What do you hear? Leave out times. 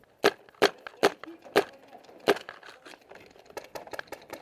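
Paintball markers firing.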